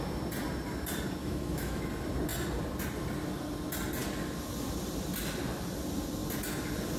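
Merseyrail electric multiple unit standing at an underground platform: a steady electrical hum with a faint whine, and irregularly spaced sharp clicks about once a second.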